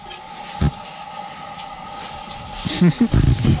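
A faint steady hum with a single short knock about a second in, then a brief untranscribed burst of a person's voice, such as a laugh or exclamation, near the end, which is the loudest sound.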